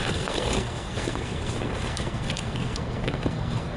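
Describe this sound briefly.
Cardboard shipping box being handled and pried open: a few short faint scrapes and crinkles of cardboard over a steady low background rumble.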